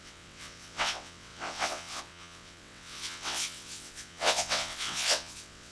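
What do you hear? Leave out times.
Paper rustling and crinkling as a folded quick start leaflet is handled and opened out, in a few short bursts with quiet gaps between.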